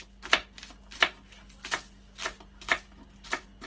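Kitchen knife slicing spring onion on a plastic cutting board: about eight sharp knife-on-board knocks at uneven spacing, roughly two a second.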